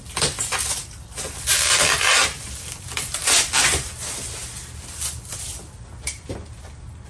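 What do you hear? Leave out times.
Plastic stretch wrap crinkling and crackling in irregular bursts as it is pulled and torn off a cabinet.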